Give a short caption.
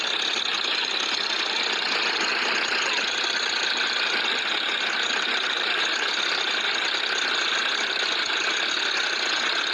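Tractor diesel engines running steadily as a tractor works its way through deep paddy-field mud.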